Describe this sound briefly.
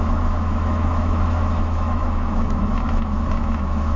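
Mini's engine running under way with road noise.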